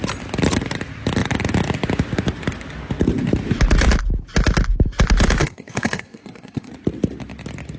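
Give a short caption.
Blank-firing small arms in a mock battle.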